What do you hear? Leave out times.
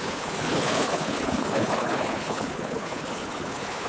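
Sea waves washing in and breaking against a rocky shore.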